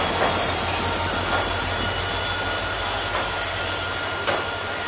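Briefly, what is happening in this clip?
Diesel-hauled Indian Railways express passenger train rolling slowly past on arrival: the locomotive's low engine rumble fades as the coaches follow, over a steady high-pitched wheel squeal and the rumble of the coaches.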